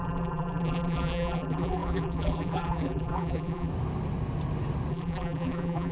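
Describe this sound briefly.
Semi truck's diesel engine running steadily under way, heard inside the cab with road noise.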